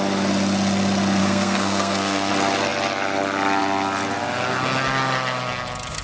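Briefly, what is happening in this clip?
Motor and propeller of a Seawind RC amphibian model plane running steadily on the ground.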